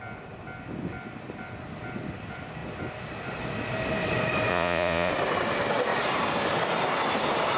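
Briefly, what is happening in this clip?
Japanese level-crossing warning bell ringing in a steady repeating pattern as a high-speed electric freight train approaches.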